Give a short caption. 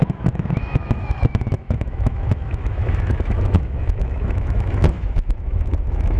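Aerial fireworks shells bursting in quick succession, a rapid run of bangs and crackles over a continuous low rumble.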